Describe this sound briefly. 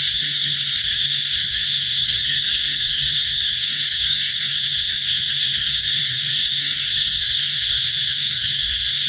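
Steady high-pitched drone of forest insects, an unbroken hiss that does not change.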